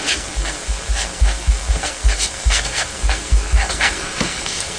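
Felt-tip marker writing a word on paper in quick, faint scratchy strokes, with soft low thuds under it.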